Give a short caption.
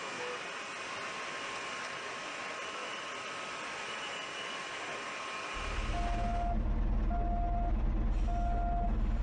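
A steady hiss.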